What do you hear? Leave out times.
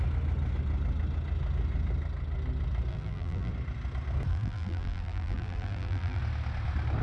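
Ford four-wheel-drive diesel tractor with a loud exhaust pipe, running under load as it pushes soil with its front dozer blade: a steady, deep engine note with a rapid exhaust beat.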